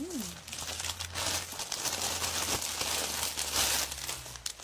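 Plastic packaging crinkling and rustling: a grey plastic courier mailer being handled and opened, then a clear plastic bag around a garment pulled out, with a steady run of uneven crackles.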